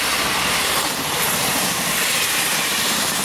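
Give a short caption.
Regional passenger train of coaches passing close through a curve.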